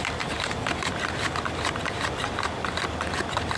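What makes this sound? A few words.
handling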